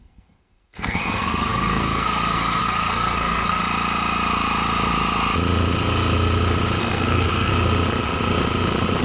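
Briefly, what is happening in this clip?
A few light handling knocks.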